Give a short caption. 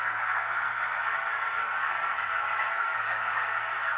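Steady whirring hiss of Märklin HO-scale model trains running on the layout, with a low steady hum underneath.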